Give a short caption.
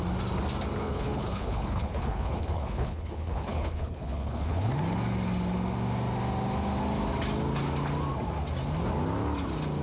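Formula Offroad hill-climb car's engine, heard from inside the open cockpit.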